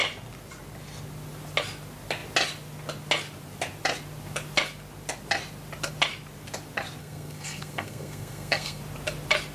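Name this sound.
clicking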